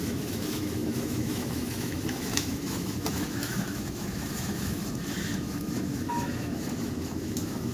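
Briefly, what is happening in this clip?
Steady low rumble of equipment and room noise.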